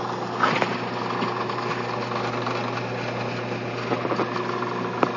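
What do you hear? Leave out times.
Drill press running with a steady hum while its bit drills into a pen blank held in a vise.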